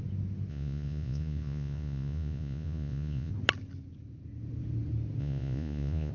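A softball bat striking a pitched softball: one sharp crack about three and a half seconds in, the loudest sound here, over a steady low rumble.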